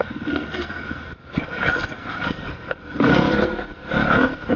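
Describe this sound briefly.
KTM off-road motorcycle engine being ridden.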